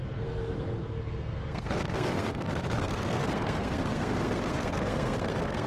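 Motorcycle engine running under heavy wind noise on the microphone while riding, the wind rush growing louder about two seconds in as the bike gets up to speed.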